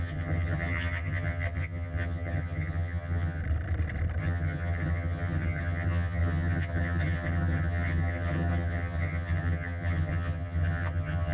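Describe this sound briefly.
Steady low wind rumble buffeting a bicycle-mounted GoPro camera's microphone while riding on asphalt, mixed with road noise from the tyres.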